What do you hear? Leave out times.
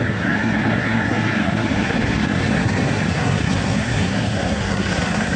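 Piston engines and propellers of light aircraft running.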